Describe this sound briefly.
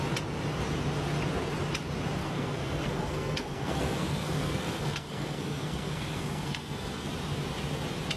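Steady machinery noise with a low hum in a matchbox-making workshop.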